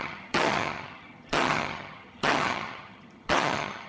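Handgun shots, four of them about a second apart, each followed by a long echoing ring that dies away before the next.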